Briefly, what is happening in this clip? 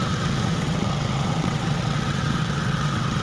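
Band saw running steadily while ripping timber into narrow strips, with a constant whine and a low hum.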